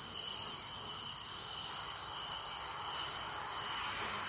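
Crickets trilling in a steady, faint, high-pitched chorus.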